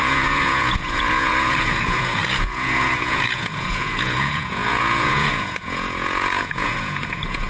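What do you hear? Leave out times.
A 450cc single-cylinder four-stroke sport quad's engine, heard from on the machine, revving up and down again and again as it is ridden hard round a motocross track, with short drops as the throttle is closed for turns and shifts.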